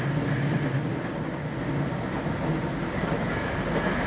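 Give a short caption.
Tokyo Metro 05 series electric train running between stations.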